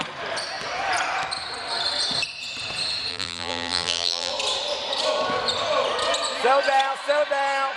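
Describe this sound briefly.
Live basketball game in a gymnasium: many voices calling and talking over each other, with a basketball bouncing on the hardwood floor, all echoing in the large hall.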